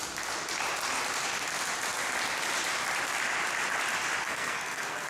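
Audience applauding: the clapping builds over the first few seconds and fades near the end.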